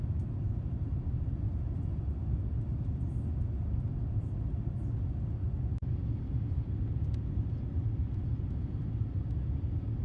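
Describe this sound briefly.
Steady low rumble of cabin noise inside an Airbus A350-1000 on final approach, from its Rolls-Royce Trent XWB engines and the airflow, heard from a window seat over the wing.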